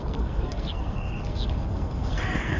Tempelhofer Feld, Berlin - dun crows
Berlin, Templehofer Feld, historic airport area, Dun crows picking food, starlings in tree behind
(SD702, AT BP4025)
Berlin, Germany, 22 December, 15:25